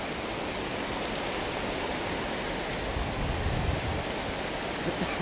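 Water falling over a low concrete dam spillway into the creek pool, a steady, even rush of noise. A brief low rumble rises about three and a half seconds in.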